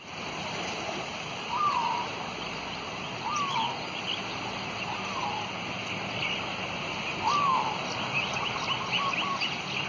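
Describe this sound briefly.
Steady outdoor wash of water and wind at a rocky shoreline.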